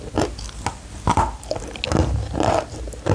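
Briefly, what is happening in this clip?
Close-miked biting and chewing of dry white pressed-chalk bars.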